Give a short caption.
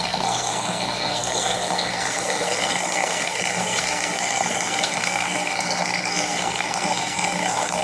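Aquarium filter running.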